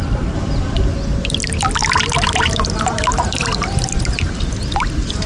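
Pond water trickling and dripping from cupped hands back into shallow water, with a quick flurry of small drips and plops around two seconds in and a few more later, over a steady low rumble.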